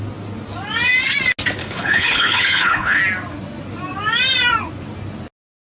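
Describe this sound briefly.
Two domestic cats yowling at each other in a fight standoff: three drawn-out, wavering caterwauls that rise and fall in pitch.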